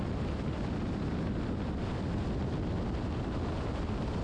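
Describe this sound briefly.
Dodge Challenger cruising at highway speed: a steady, loud rumble of road and engine noise with wind buffeting the microphone.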